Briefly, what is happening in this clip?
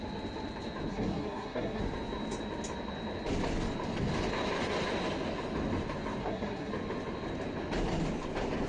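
BKM 802E tram rolling along the track, heard from inside the passenger cabin.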